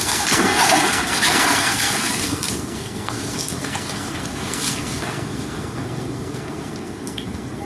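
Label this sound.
running water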